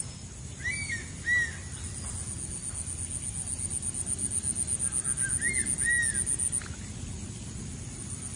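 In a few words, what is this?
bird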